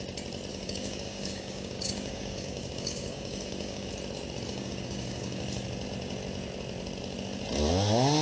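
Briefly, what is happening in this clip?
A chainsaw idles faintly with scattered clicks.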